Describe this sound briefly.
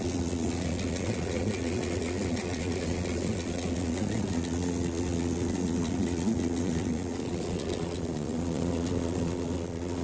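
Tractor-mounted mini combine harvester running steadily under load, the tractor engine driving the threshing and grain-auger machinery while rice is harvested.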